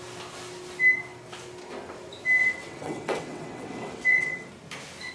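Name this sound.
elevator beep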